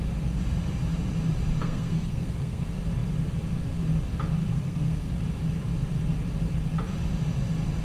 Rijeka, Croatia, LPG flow - LPG flow
PrimoMic EM172 -> Sony PCM-D50
Grad Rijeka, Primorsko-Goranska županija, Hrvatska, 17 March